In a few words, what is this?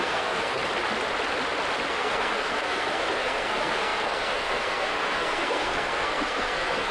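water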